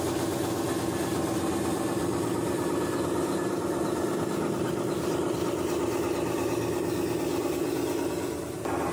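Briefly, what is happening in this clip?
Simulated diesel truck engine sound of a radio-controlled Mitsubishi Fuso dump truck model, a steady running drone.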